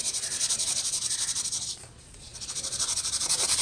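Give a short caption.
Coloured pencil shading on drawing paper.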